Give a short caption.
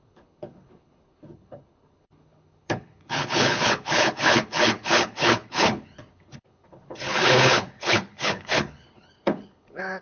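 Bolts being tightened into an aluminium battery mount with a hand tool.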